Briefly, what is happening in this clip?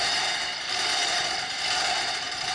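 Hand chain hoist being hauled to lift a truck body.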